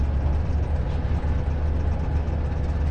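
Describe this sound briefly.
Diesel engine of a Vossloh G 1206 locomotive running steadily under the cab with a deep drone.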